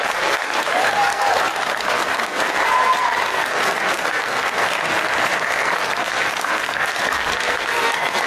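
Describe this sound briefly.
Audience applauding steadily, with voices whooping and calling out here and there.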